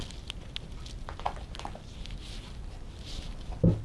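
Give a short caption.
Light handling sounds: faint rustling and small clicks.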